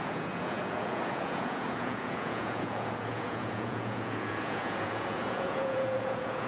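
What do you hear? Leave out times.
Steady noise of freeway traffic passing close by.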